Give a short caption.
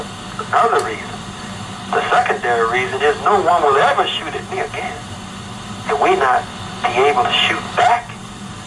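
A person talking in short phrases with pauses, in a low-fidelity taped recording that sounds like radio or telephone audio.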